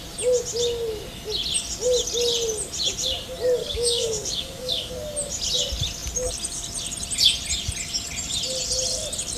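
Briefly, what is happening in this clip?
Several birds singing and chirping, with many quick high calls over a low, short note that repeats over and over.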